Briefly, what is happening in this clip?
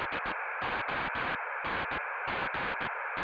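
Loud, harsh static: a steady hiss with rapid, irregular crackling pulses cutting through it in stuttering clusters, with a few brief lulls where only the hiss remains.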